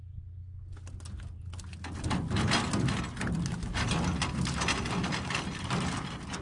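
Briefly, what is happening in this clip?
Freshly caught tilapia flopping and slapping against the bottom of a boat.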